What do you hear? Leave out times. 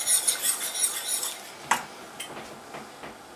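Flat coil wire whisk scraping and rattling fast against a stainless steel saucepan as asparagus stock thickened with cornstarch is whisked.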